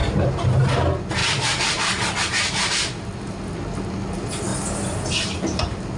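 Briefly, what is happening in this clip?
Dishes being scrubbed with a sponge at a sink.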